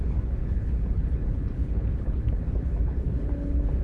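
Steady low rumble of wind buffeting the microphone over open water, with a few faint ticks.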